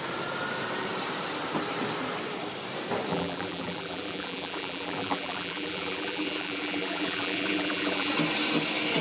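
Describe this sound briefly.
Train of passenger coaches rolling past on the rails with a steady hiss that swells as it goes by.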